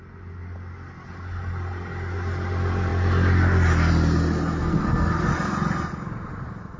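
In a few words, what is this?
motor vehicle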